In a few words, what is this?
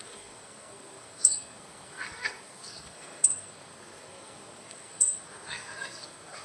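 bird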